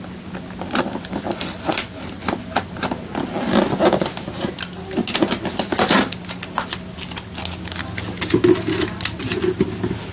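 Fingers picking and scratching at the tape and flaps of a cardboard box: many small clicks and scrapes, with one louder snap about five and a half seconds in.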